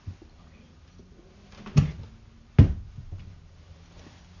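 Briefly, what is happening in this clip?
Handling noise from a Makita compact router, which is not running, as it is turned over and its base plate unscrewed and lifted off: scattered clicks, knocks and short scrapes, with a few louder thumps of the tool set down on the table.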